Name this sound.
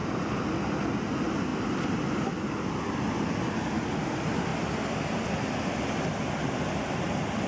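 river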